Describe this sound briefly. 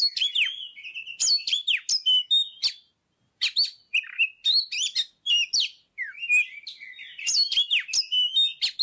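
Oriental magpie-robin (kacer) singing: loud, varied phrases of quick high whistles and sweeping chirps, broken by short pauses.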